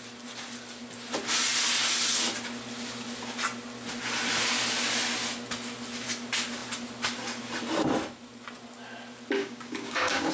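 Hands rubbing and sliding over a plywood panel in two long scuffing strokes, then several light knocks of wood and a tape measure being set down on the bench.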